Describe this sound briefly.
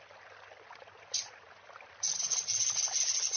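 Female Pekin robin (red-billed leiothrix) calls, played as a lure for males.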